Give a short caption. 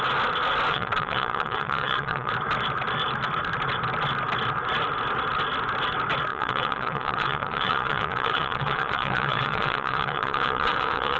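Steady, loud road noise of a tricycle's wheels rolling over asphalt, with rattling and vibration of the frame carrying the camera.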